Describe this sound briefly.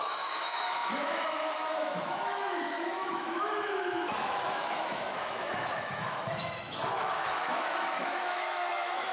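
Basketball game in a gymnasium: a basketball bouncing on the hardwood court amid shouting voices of players and spectators, echoing in the large hall.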